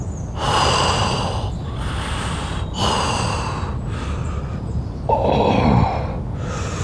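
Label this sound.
breathing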